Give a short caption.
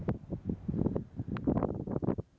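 Strong, gusty wind buffeting a windsock-covered microphone in irregular low blasts.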